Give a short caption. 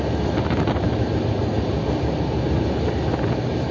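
Passenger train in motion: the steady rumble and rush of an LHB coach running on the rails, with scattered light clicks.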